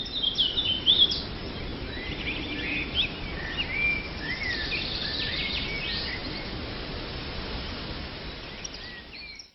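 Several small birds chirping and calling, many short calls with quick pitch glides, over a faint outdoor background hiss. The calls are busiest in the first half and thin out later, and the whole sound cuts off suddenly just before the end.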